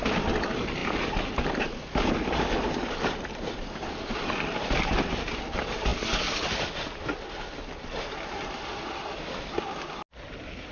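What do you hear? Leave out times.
Mountain bike ridden fast down a rocky dirt trail, heard from a GoPro: tyre rumble over stones and roots with constant rattling and irregular knocks from the bike.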